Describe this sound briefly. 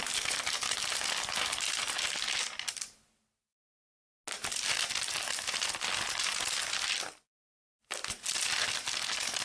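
Pages of a small book being riffled and handled in separate takes.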